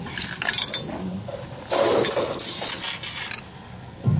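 Small metal and white balls clattering and rolling through a homemade machine of perforated metal construction-kit parts and ramps. The clatter comes in irregular bursts and is loudest from about two seconds in, with a short low thud near the end.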